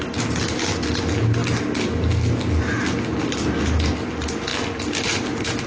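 A seasoning sachet being shaken and tapped over a paper instant-noodle cup: the packet crinkles and the seasoning patters into the cup in a run of irregular small ticks.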